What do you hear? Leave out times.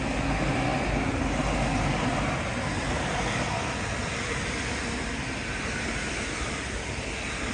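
GWR Hitachi Intercity Express Train passing on diesel power.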